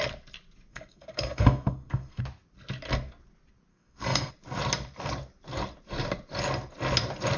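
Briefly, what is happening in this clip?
Steel transmission shafts and gear clusters clicking and knocking against each other and against an aluminium crankcase half as they are fitted by hand.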